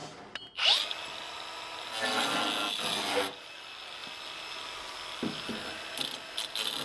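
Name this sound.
power tool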